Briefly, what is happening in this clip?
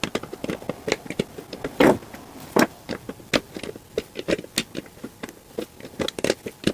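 Needle-nose pliers gripping and turning a small security screw in a metal equipment case: scattered small metal clicks and scrapes.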